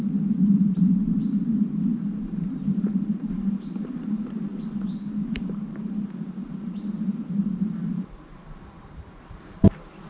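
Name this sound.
birds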